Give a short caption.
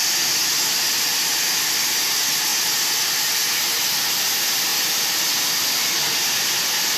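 Large sawmill band saw running and cutting lengthwise through a thick log, a steady loud hiss of the blade in the wood. One sharp click late on.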